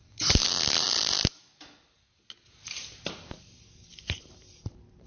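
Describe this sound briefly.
Welder laying three short tack welds: three bursts of arc crackle.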